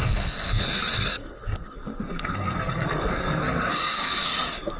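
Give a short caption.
Scuba diver breathing through a regulator underwater.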